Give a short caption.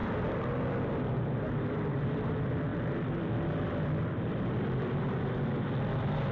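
Pro Stock race cars running laps on an oval track. The loud engine noise rises and falls in pitch as the cars go round.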